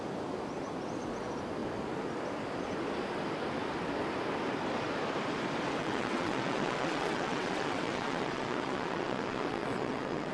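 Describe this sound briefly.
Ocean surf washing onto a beach.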